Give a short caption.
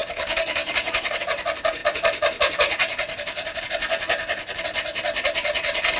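Small needle file rasping back and forth on mother of pearl, clearing cured super glue from inside a tuner key's shaped hole.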